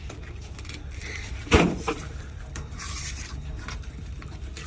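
Filleting knife scraping and cutting through snapper on a metal fish-cleaning table, with one sharp knock about two seconds in, over a steady low hum.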